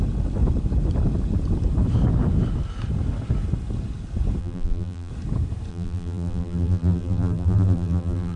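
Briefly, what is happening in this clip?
A light breeze buffeting the camera microphone: a low, gusty rumble that keeps rising and falling.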